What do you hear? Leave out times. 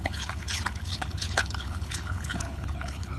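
A corgi eating watermelon chunks from a stainless steel bowl, with many quick, irregular crunches and smacks as it chews.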